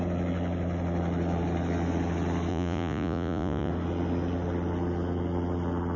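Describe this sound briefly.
Helicopter running close by, its rotor giving a steady, even stack of low tones.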